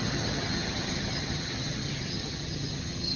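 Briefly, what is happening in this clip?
Wind buffeting the microphone, a steady low rumble, over a continuous wash of ocean surf.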